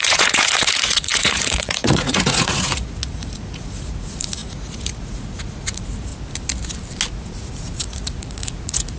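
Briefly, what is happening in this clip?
Red plastic wrapper crinkling and tearing as fingers pull it open.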